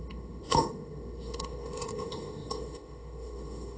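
A single sharp plastic click from a poison-remover suction pump being worked about half a second in, followed by faint handling clicks and rustles of the plastic device.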